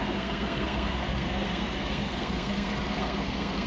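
Heavy diesel engine of a Scania aerial platform fire truck idling steadily.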